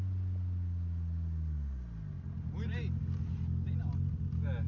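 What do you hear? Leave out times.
Turbocharged VW Voyage engine heard from inside the cabin, pulling hard through a gear with its pitch climbing and a faint rising turbo whistle.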